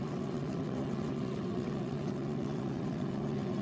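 Light helicopter running on the ground during start-up: a steady engine hum with a fast low pulsing from the turning rotor.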